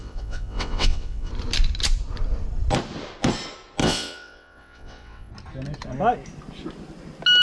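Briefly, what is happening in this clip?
Grand Power X-Caliber 9mm pistol fired in fast strings of shots, about twenty in all.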